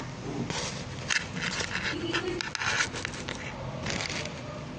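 Plastic courier bag crinkling and rustling in irregular bursts as it is handled close to the microphone.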